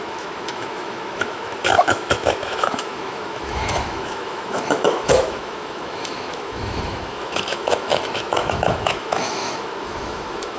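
Hand deburring tool scraping along the cut edge of a sheet-metal patch panel, taking off the sharp burrs in short bursts of quick rasping strokes, with pauses between them.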